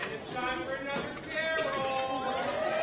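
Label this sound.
band instruments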